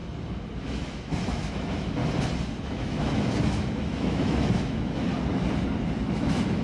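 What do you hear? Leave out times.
Seoul subway train heard from inside the car, pulling away from a station into the tunnel.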